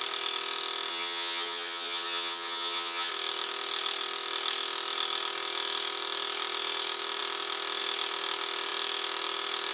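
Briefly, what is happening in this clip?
Benchtop milling machine running steadily, its dovetail cutter machining a cast iron cross slide, with several steady tones held at an even level.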